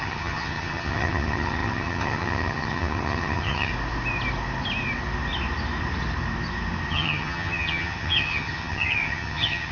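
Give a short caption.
A bird singing short, repeated chirping phrases over a steady low rumble, with a faint constant high tone underneath.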